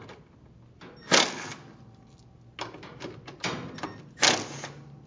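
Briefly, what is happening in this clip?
Cordless drill-driver running in several short bursts as it backs out the screws holding a washing machine's drain pump, with small clicks and taps of the screws and bit being handled in between.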